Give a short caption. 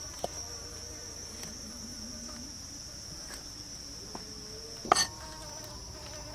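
Steady, high-pitched insect chorus.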